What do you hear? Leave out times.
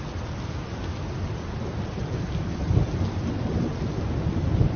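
Heavy rain falling steadily.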